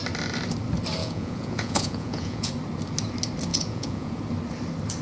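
Plastic Lego bricks clicking and rattling as they are handled and pressed together: a scatter of small sharp clicks, the loudest about one and a half seconds in, over a steady low hum.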